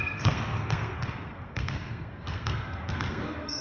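Basketball dribbled on a hardwood gym floor: a series of bounces at an uneven pace, with two brief high squeaks, one near the start and one near the end, from sneakers on the court.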